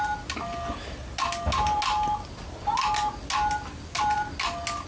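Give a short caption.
Keypad beeps from a toy phone as a number is dialled: many short two-note tones, each with a button click, coming in quick runs of three to five presses.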